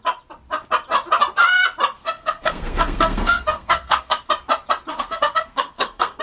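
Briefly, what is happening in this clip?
Chickens clucking and squawking in quick, nearly continuous calls, with a few louder, longer squawks standing out.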